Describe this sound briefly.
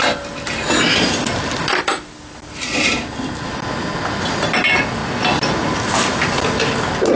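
Metal tools clanking and knocking against a drill's vise and table.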